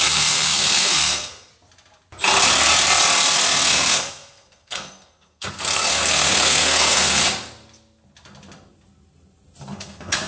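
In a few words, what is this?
impact driver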